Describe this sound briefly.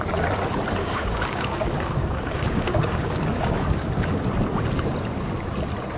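Gusty wind rumbling on the microphone, with choppy water lapping and splashing.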